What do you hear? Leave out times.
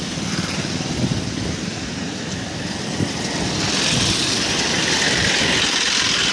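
Steady running noise of a vehicle moving along a road, with wind buffeting the microphone.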